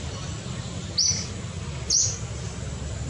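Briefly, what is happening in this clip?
A small bird chirping: about ten short, high chirps at irregular intervals over a steady low background hum.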